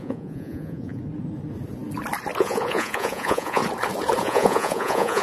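A hand washing a muddy plastic toy in a tub of water, splashing and sloshing. The splashing starts about two seconds in, after a quieter stretch.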